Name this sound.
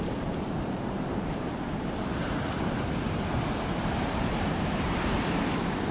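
ocean waves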